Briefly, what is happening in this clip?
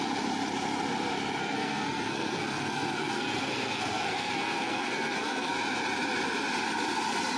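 Twin-engine wide-body jet airliner at takeoff thrust on its takeoff roll and climb: a steady jet engine noise with a whine that swells and shifts in pitch a couple of times.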